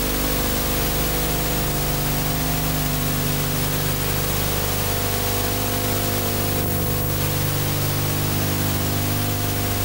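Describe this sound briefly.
Steady electrical hum and hiss with nothing else in it: the noise floor of a silent film's tape transfer.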